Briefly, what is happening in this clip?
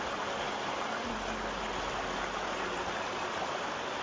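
Shallow mountain stream rushing over rocks: a steady rush of water.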